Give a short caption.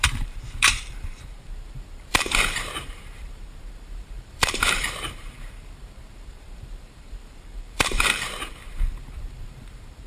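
M4 carbine (5.56 mm) fired in single shots at range targets.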